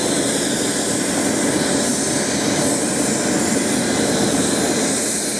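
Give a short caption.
Boeing 737-500's CFM56 jet engines running: a steady high whine over a rushing rumble.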